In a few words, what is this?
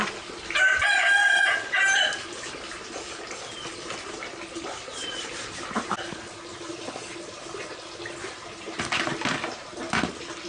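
rooster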